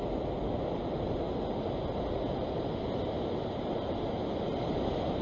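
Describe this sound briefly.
Ocean surf washing against and over a rock ledge.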